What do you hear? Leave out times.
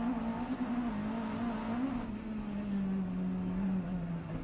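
Rallycross Vauxhall Corsa's 2.5-litre XE four-cylinder race engine driven hard, heard from inside the stripped cabin, its note climbing and dropping again and again through the gears of its 3MO six-speed sequential gearbox.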